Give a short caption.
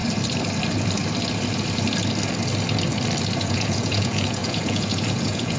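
Tap running at full flow through a white screw-on tap filter, the stream splashing steadily into a ceramic sink basin.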